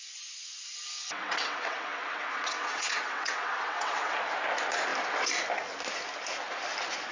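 Small cardboard box being opened by hand: cardboard flaps and packing rustling and scraping, with a few sharp taps and clicks about two and a half seconds in and again around four and a half seconds in.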